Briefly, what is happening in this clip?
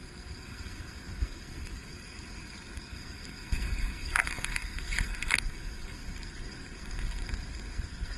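Muffled handling and rustling noise from a GoPro in its waterproof housing as it is carried and lowered.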